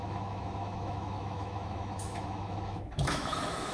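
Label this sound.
washing machine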